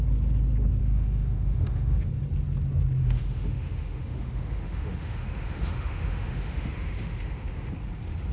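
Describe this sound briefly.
Car driving on a wet road, heard from inside the cabin: a steady low engine and tyre rumble.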